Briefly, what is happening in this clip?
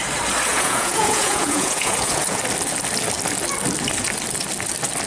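Egg poured into hot oil in a frying pan, sizzling and crackling loudly.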